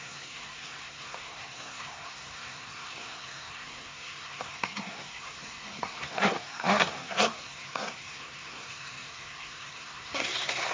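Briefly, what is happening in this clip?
A few knocks and splashes of liquid in a big glass jug of fruit mash.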